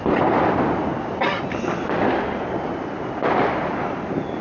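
Firecrackers bursting: a loud bang with a fading echo tail about a third of a second in, then fainter bangs around one and a half, two and three and a half seconds in.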